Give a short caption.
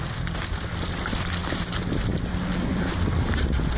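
Bicycle rolling over grass and dry leaf litter.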